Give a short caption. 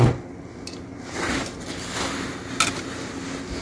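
Microwave-oven-transformer Jacob's ladder arcing.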